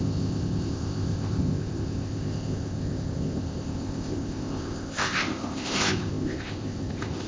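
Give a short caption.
Steady low electrical hum with a few scattered short clicks and knocks of grocery packaging being handled.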